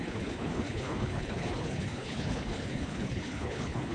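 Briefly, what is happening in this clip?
Steady, loud low rumble of wind buffeting the microphone and surf on the shore, rising and falling unevenly. No bird calls stand out.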